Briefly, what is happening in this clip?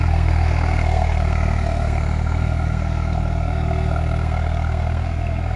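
Eicher 380 tractor's diesel engine running steadily under load while ploughing: a continuous low drone with little change in speed.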